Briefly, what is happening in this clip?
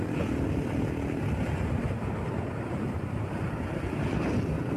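Motorcycle engine running at riding speed, with heavy wind rumble on the microphone.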